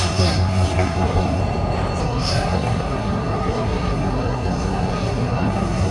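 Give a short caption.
Steady diesel train drone with constant humming tones and wheel noise, heard from a carriage window, with scattered clicks and knocks.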